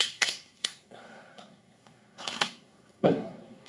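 Cooked lobster shell cracking and snapping as it is pulled apart by hand: a quick run of sharp snaps in the first second, more about two and a half seconds in, and a louder, duller crack a little after three seconds.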